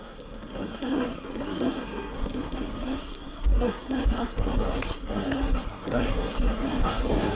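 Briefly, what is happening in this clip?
Dirt bike engine revving up and down in short throttle bursts, its pitch constantly rising and falling as the bike works over a rough trail. Several sharp knocks and some clatter come from the bike striking the uneven ground.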